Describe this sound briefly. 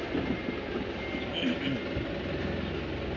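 Truck engine running while driving, heard from inside the cab: a steady low drone.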